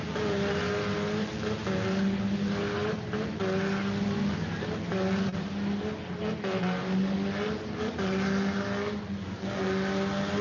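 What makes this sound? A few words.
car engine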